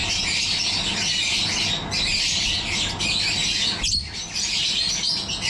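Masked lovebirds chattering: dense, high-pitched twittering and squawks that carry on throughout. A short, sharp thump comes a little after three and a half seconds in.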